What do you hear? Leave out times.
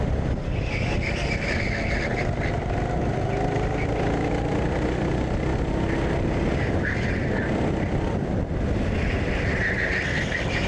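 Rental go-kart engine heard from onboard, its revs rising and falling as it laps, over a heavy rumble. A higher, rougher sound swells in and out a few times.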